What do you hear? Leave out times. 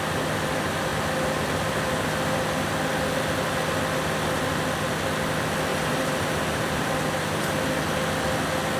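Perkins 1106 six-cylinder diesel generator engine running close up at a steady governed speed while its injection pump droop setting is adjusted to cure engine hunting.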